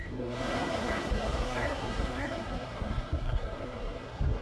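The vent fan of a GE Adora over-the-range microwave switching on: it whirs up, rising in pitch within the first second, then runs steadily. Four short high beeps from the keypad come in the first two and a half seconds.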